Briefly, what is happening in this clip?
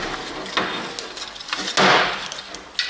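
Small metal and plastic parts of the oven's electrics being fitted: light ticks and five louder, sharp clicks as spade connectors are pushed onto switch and thermostat terminals and an indicator lamp is snapped into the control panel.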